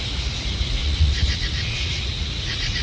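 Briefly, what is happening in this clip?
Night-time insects chirping in repeated pulsing trains over a faint steady high trill.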